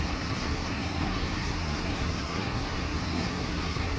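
Rubber-tyred NS-93 metro train running between stations, heard inside the passenger car: a steady rumble and hiss that stays even throughout.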